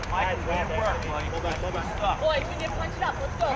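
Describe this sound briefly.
Unintelligible shouts and calls of several voices from around a youth soccer field, short overlapping cries throughout, over a steady low rumble.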